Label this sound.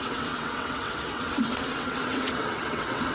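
running water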